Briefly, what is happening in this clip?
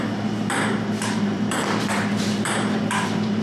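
Table tennis rally.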